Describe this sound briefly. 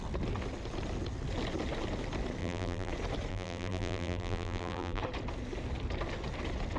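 Mountain bike riding fast down a dry dirt trail.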